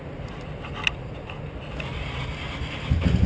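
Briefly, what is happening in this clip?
Honda Rancher TRX420's 420cc liquid-cooled, fuel-injected engine cold-started.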